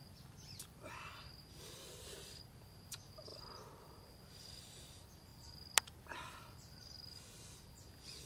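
An insect calling in a steady high-pitched trill that stops and starts, with three sharp clicks, the loudest about five and a half seconds in, and a few soft hissing noises.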